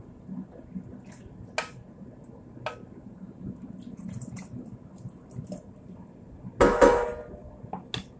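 Cookware being handled: scattered light clicks and knocks, then one louder ringing clatter of a pot or lid about six and a half seconds in.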